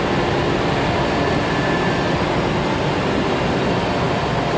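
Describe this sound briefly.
Container ship engine-room machinery running normally at sea: a loud, even din with a steady low hum and no breaks.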